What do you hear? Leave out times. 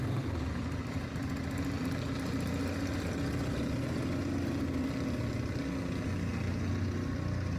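Vintage tractor's engine running steadily at low revs, with a deep, even beat, as it tows a small trailer slowly past.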